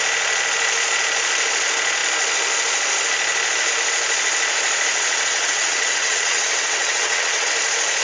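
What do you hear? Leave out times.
Wood-Mizer LT40 band sawmill's engine running at idle.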